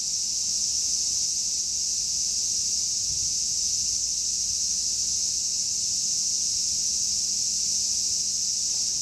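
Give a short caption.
Steady, high-pitched drone of insects, unchanging throughout, with a faint low hum beneath.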